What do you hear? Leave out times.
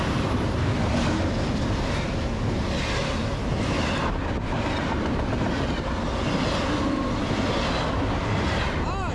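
Norfolk Southern GE ET44AC locomotive's multi-note air horn sounding for a grade crossing.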